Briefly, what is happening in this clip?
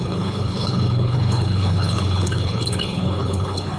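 Essence oil dripping into a glass measuring cylinder as a dose of about 4 ml is measured out: small scattered drips and light clicks against glass, over a low steady hum.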